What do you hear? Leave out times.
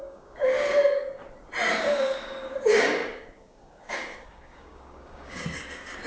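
A person crying: gasping breaths and whimpering sobs, about eight in an uneven row, several with a short held moan.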